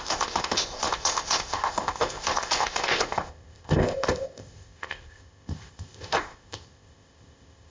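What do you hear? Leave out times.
Tarot cards being shuffled by hand.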